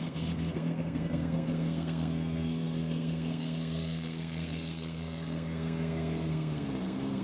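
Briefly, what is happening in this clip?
Valmet tractor's diesel engine running flat out under heavy load as it drags a pulling sled, holding a steady high note.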